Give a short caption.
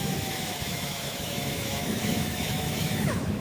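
Electric power tool running, a steady motor whine alternating with louder, rougher stretches, breaking off and starting again several times.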